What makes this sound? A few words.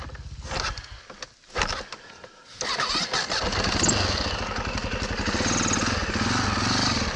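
motorcycle engine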